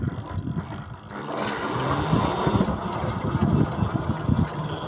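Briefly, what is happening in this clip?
Electric bike with a QS138 70H mid-drive hub motor pulling away under throttle, a faint high electric whine coming in as it gathers speed, over rising road and wind noise with low wind rumble on the microphone.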